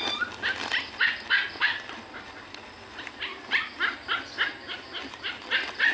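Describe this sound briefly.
A plastic bag crinkling and rustling in rapid, irregular bursts as a puppy tugs, bites and rolls on it. A few short puppy whines are mixed in.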